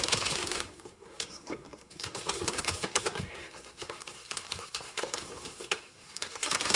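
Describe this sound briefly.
Wire whisk beating pancake batter by hand in a stainless steel bowl: a fast, steady rattle of the wires clicking against the metal, easing off briefly a few times.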